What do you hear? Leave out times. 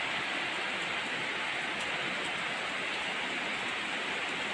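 Heavy monsoon rain pouring down in a steady hiss.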